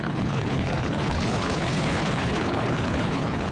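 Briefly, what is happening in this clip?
A dense barrage of aerial firework shells bursting so fast that the bangs merge into one continuous loud rumble.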